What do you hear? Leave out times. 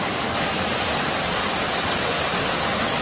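Waterfall pouring into a rock pool.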